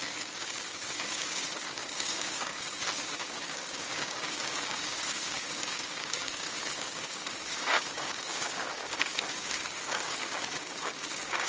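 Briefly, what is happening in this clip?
Bicycle tyres rolling over a loose gravel track, a steady crackling hiss with a few louder jolts over bumps.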